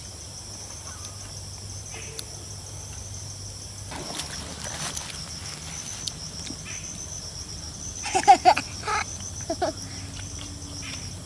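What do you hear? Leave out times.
Steady high-pitched drone of insects in the surrounding woodland, with scattered faint clicks and rustles.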